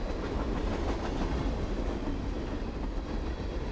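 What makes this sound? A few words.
freight train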